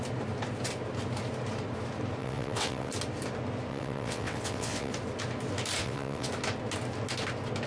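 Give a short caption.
Handling noises from an iPad being taken apart: clicks, taps and clacks of fingers on its metal frame, LCD panel and connectors.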